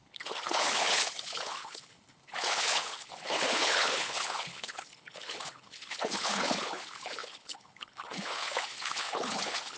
footsteps in the water
slush, splash, fluid, rain, wet, river, mud, drip, mush, liquid, flow, sludge, walking, walk, puddle, water, footsteps, dripping